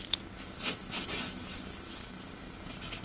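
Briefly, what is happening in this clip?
Pencil sketching on paper: a run of short, irregular scratching strokes as lines are drawn across the sheet.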